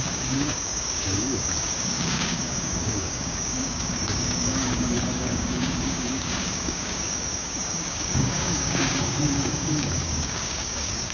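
Steady, high-pitched drone of forest insects, faint, with weak low sounds and a few light clicks underneath.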